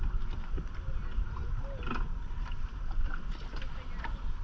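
Small boat moving slowly on open water: water washing against the hull over a low, uneven rumble, with scattered faint splashes.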